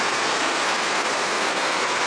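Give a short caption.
Whitewater rapid rushing steadily, river water pouring over a rock ledge into a churning, foaming hole.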